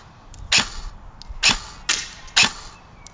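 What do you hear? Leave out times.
Custom KWA KM4 electric airsoft rifle firing single shots.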